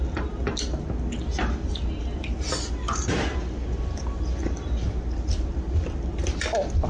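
Close-miked eating sounds: chewing, lip smacks and small mouth clicks as a big steamed pork momo and rice pulao are eaten. There are a couple of short falling squeaks near the end.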